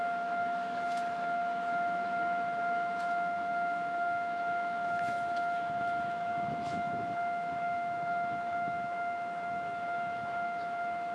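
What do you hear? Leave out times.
Level-crossing warning alarm sounding one steady high tone, over the low rumble and occasional wheel clicks of Taiwan Railway Chu-Kuang Express passenger coaches rolling past.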